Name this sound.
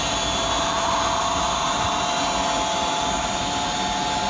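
car wash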